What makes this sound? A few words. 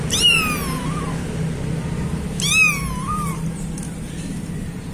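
kitten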